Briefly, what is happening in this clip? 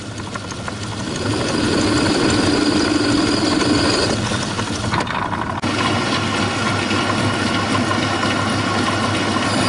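Metal-turning lathe running, its cutting tool taking cuts on a steel workpiece. The sound changes several times as cuts go on and off.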